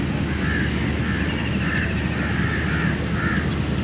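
Crows cawing, a run of short harsh calls about two a second, over a steady low background rumble.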